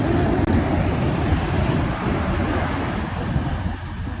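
Ocean surf breaking and washing up onto a sandy beach, a steady rush of water, with wind rumbling on the microphone. The rush eases a little about three and a half seconds in.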